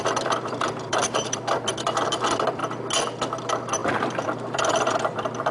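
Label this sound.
bench vise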